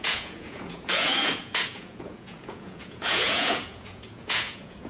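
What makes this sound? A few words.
cordless drill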